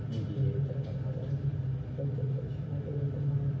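A steady low rumble with faint talking over it.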